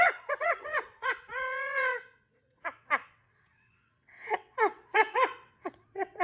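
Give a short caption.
A six-month-old baby's excited squeals.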